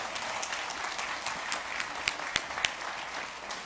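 Audience applauding: many hands clapping together, fading out near the end.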